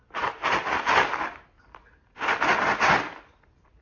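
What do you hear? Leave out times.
A husky giving a quick run of short, high yips that bend in pitch.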